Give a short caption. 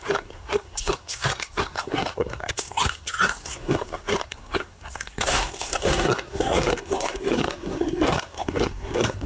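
Soft, powdery white ice being bitten and chewed close to the microphone.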